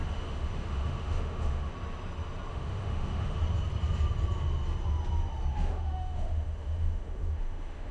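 Škoda Anitra 03T6 tram running with a steady low rumble, its electric traction motor whine falling steadily in pitch over about eight seconds as the tram slows.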